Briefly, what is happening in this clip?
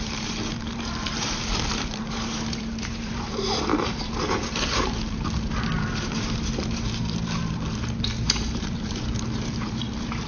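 Close-up eating of cooked prawns: crackling shells, crinkling plastic gloves and crunchy chewing as short, scattered clicks, over a faint steady hum.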